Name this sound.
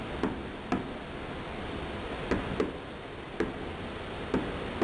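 fireworks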